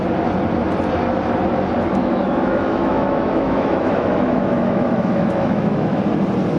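Several Japanese auto race motorcycles with 600 cc twin-cylinder engines running at race speed around an asphalt oval. The engines make a steady, loud sound without a break.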